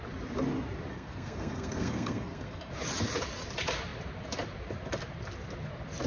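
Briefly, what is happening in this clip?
Cardboard boxes being handled at a roller conveyor.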